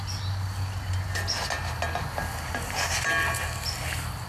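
Spatula scraping and clicking against a cast iron skillet as pizza dough is lifted off the hot pan to check its underside. One sharper clack rings about three seconds in.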